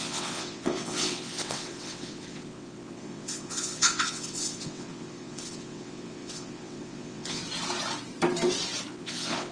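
Wooden spoon scraping and scooping a thick seed-and-bacon-fat suet mixture in a cast-iron skillet and knocking it into a metal muffin tin: scattered scrapes and clinks, the sharpest about three and a half seconds in and a run of them near the end, over a steady low hum.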